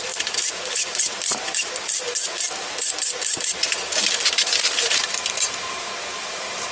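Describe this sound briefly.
Hand ratchet clicking in short runs, with small metal clinks, as the bolts of a Subaru EJ255 engine's timing-belt backing plate are backed out by hand rather than with an impact gun.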